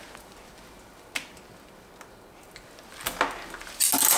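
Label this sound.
metal scraper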